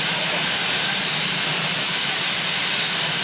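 Helicopter turbine engines running steadily at idle: a constant rushing noise with a thin, high, steady whine.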